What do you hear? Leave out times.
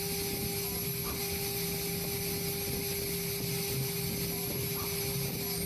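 CNC engraving machine spindle running steadily, its fine engraving bit cutting into an aluminium composite panel (ACP): a constant tone over a steady hiss.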